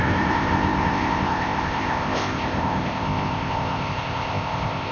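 Container freight train hauled by an electric locomotive passing at speed: continuous noise of wagon wheels running on the rails with a steady high-pitched whine over it, and a single short click a little over two seconds in.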